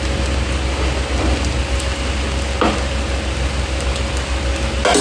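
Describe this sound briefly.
Fried onions and freshly added ginger-garlic-chilli paste sizzling steadily in hot oil in a kadhai. A few sharp clicks come from a steel spoon against the steel bowl as the paste is scooped in.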